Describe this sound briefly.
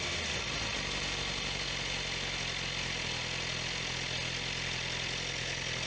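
Motorcycle engine running with wind rush at road speed.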